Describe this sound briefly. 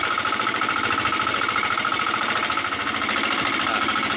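Small engine on a fishing boat running steadily and loudly with a fast, even knocking beat.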